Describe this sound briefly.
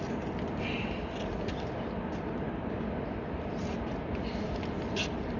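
Steady low outdoor rumble with a few faint, short clicks scattered through it.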